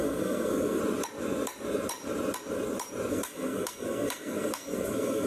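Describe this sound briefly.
Hand hammer striking a red-hot steel wood rasp held in tongs on a round post anvil.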